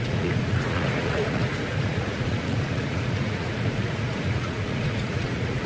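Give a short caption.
Steady, rain-like hiss of bubbling and splashing water from aquarium tanks' aeration and filters, with a low steady hum underneath.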